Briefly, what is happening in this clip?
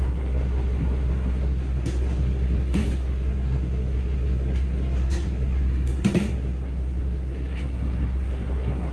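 Tractor engine idling steadily, with a few sharp knocks on top.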